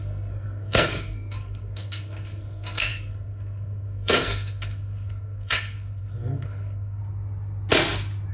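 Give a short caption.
A WE Beretta M9 gas blowback airsoft pistol firing single shots on black gas.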